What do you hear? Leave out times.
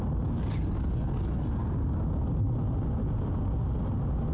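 Steady rumble of a car at highway speed, heard from inside the cabin.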